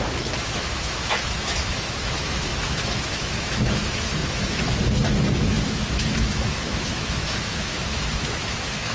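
Heavy rain pouring steadily, with scattered sharp ticks of small hailstones striking. A low rumble of thunder rises about four seconds in and fades over the next two seconds.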